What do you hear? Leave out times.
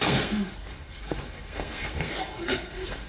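Cardboard shipping box being handled and opened: flaps flexing and knocking against each other, with packing material rustling. There are a few sharp knocks.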